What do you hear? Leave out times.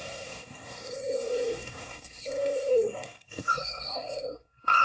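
A five-week-old German shepherd puppy whining in a string of falling whimpers.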